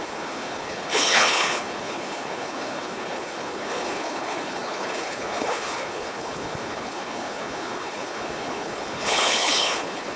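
Weddell seal breathing at its breathing hole in the sea ice: two sharp, loud blows through the nostrils about eight seconds apart, with a fainter, longer breath between them, over a steady hiss.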